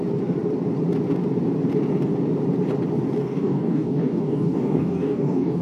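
Steady cabin noise inside an Airbus A321 airliner in flight on descent: an even, low rush of airflow and engines.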